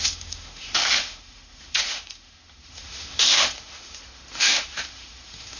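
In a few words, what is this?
shovel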